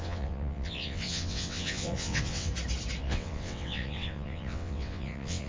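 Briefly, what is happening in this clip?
Hands stirring and rubbing potting mix in a plastic bowl, a gritty, irregular rustling, with birds chirping now and then in the background.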